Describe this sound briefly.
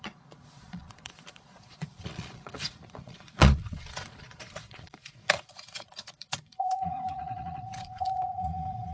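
Clicks and rustling with a jangle of keys.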